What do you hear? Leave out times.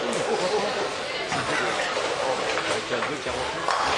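Busy bowling-alley hubbub of many people talking.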